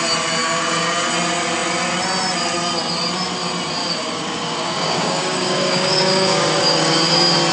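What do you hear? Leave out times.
DJI Phantom quadcopter's four propellers buzzing as it hovers and manoeuvres overhead, the pitch wavering up and down as the motors speed up and slow down, louder in stretches as it comes closer.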